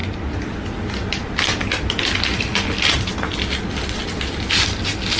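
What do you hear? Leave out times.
Small clear plastic jewelry bag crinkling and rustling in the fingers as it is handled and opened.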